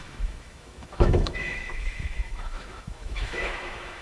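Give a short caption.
Handling noise and clunks from a Corvette's rear hatch being released and lifted open.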